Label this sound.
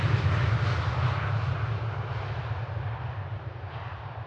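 jet airliner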